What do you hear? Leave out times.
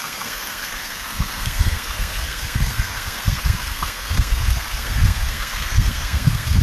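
Small stream trickling and babbling, a steady gentle rush of water.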